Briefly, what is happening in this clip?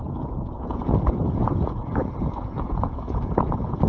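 YT Capra enduro mountain bike riding fast down a dirt forest trail: a steady rumble of tyres on dirt and the frame rattling, with frequent irregular sharp knocks as it hits roots and rocks.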